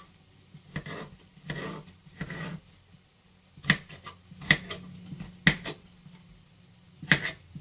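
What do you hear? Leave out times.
Kitchen knife slicing and dicing raw potatoes on a cutting board.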